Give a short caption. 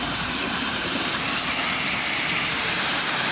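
Rail-wheeled tipper lorry running slowly along the track with its body raised, its engine rumbling under the steady rushing hiss of ballast stone pouring out onto the rails. The sound grows steadily louder as the lorry draws near.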